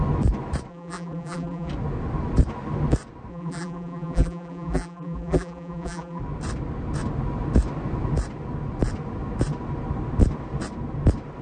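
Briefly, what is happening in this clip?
MIG welder arc crackling steadily as a weld is laid on steel, with frequent sharp pops.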